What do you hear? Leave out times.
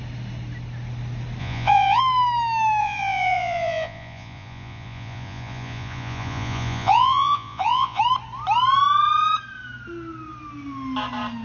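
Emergency-vehicle sirens sounded in short bursts.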